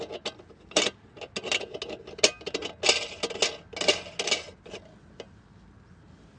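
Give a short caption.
A chef's knife chopping fat into cubes on a wooden cutting board: irregular runs of sharp knocks and clicks.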